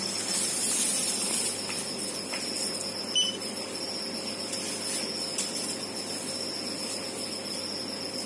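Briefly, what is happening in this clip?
Room tone.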